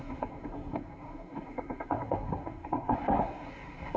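Light metallic clicks and knocks as a shaft is rocked in the worn hub bushing of a cut-open automatic-transmission torque converter, the shaft loose in its seat. A few louder knocks come about two and a half seconds in.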